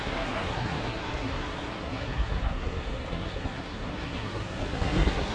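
Sea surf washing in steadily, mixed with wind buffeting the microphone.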